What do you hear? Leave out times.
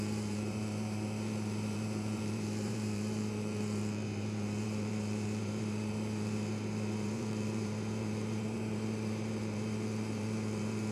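Steady hum of a radio-controlled P-47 model's electric motor and propeller in flight, picked up onboard, with a rush of wind noise over it.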